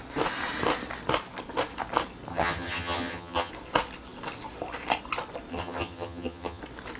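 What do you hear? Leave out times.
Close-miked eating.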